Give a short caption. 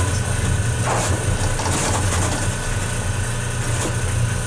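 Siemens Avenio low-floor tram running, heard from inside the driver's cab as a steady low rumble.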